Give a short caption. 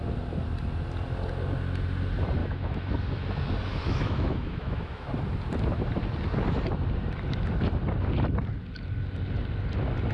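A scooter riding along at road speed, its engine running under heavy wind buffeting on the microphone, with many short gusts.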